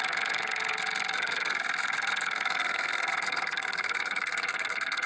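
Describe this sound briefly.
Bowman M180 model steam engine running with a rapid, steady chuffing, gradually getting quieter.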